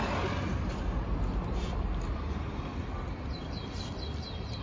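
A small songbird singing a fast trill of short, evenly repeated high chirps, starting about three and a half seconds in, over a steady low outdoor rumble.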